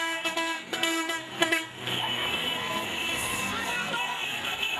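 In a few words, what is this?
vehicle horn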